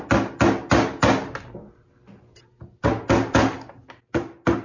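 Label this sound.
hammer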